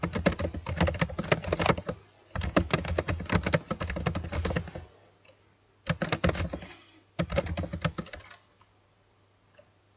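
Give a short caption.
Fast typing on a computer keyboard.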